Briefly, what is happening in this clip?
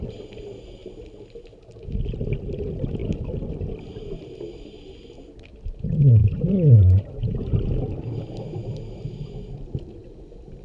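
Scuba diver breathing through a regulator underwater.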